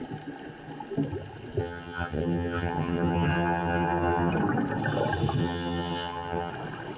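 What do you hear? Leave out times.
Scuba regulator breathing underwater.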